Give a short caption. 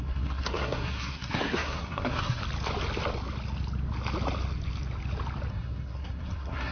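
Water sloshing and splashing in shallow lagoon water.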